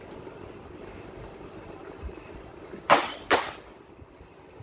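Steady low rumble of a slowly moving vehicle, broken about three seconds in by two loud, sharp bangs half a second apart.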